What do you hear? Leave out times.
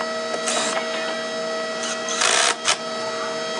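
Cordless drill driving screws into a plywood cabinet in several short bursts, its motor whirring up and down.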